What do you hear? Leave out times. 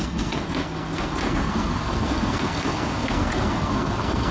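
Diesel multiple unit running past on the far tracks.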